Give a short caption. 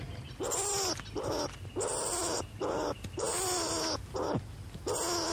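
Striped skunk calls.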